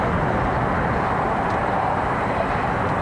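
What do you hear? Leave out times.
NSWGR 620/720 diesel railmotor set running along the line: a steady, even rumble of the railcars in motion.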